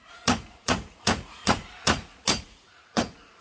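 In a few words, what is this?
tool striking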